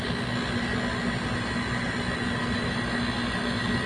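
Old window-type air conditioner running on high cool: its rotary compressor and fan give a steady hum and whir, with a low tone and a higher whine. The compressor is starting and running normally on a newly replaced compressor capacitor.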